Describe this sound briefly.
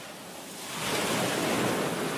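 Ocean surf breaking on a sandy beach.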